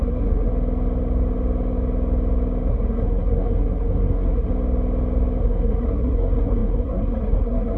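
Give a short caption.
Cirrus SR22T's turbocharged six-cylinder engine and four-blade propeller running at take-off power through the take-off roll and climb-out, an even, unbroken drone heard from inside the cabin.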